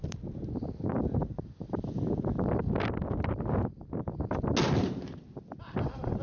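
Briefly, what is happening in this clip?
Wind buffeting the microphone.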